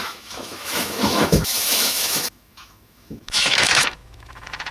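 Cardboard rustling and tearing as a slim cardboard box is pulled open by hand, for about two and a half seconds. About three and a half seconds in comes a short, loud rushing burst, followed by a steady faint hum.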